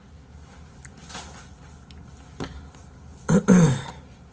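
A man clears his throat with a short, gruff burst about three and a half seconds in, with a few faint clicks and a knock before it.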